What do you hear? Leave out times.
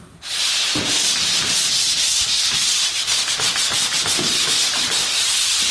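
Drywall pole sander rubbing back and forth over mudded drywall in quick repeated strokes.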